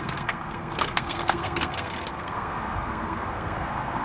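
Light clicks and knocks of kitchen containers and utensils being handled over a cooking pot for about two seconds, then only a steady hiss.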